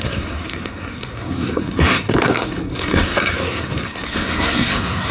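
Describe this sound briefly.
Unboxing handling noise: plastic packaging crinkling and a box being knocked and shifted.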